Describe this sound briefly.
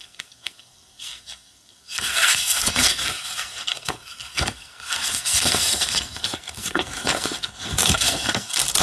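Paper and a frosted plastic zip pouch rustling and crinkling as sheets of decorative paper are pulled out, flipped through and laid down.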